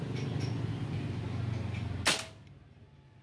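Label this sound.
air rifle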